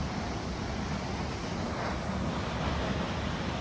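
Large waterfall pouring down a granite cliff: a steady, loud rush of falling water.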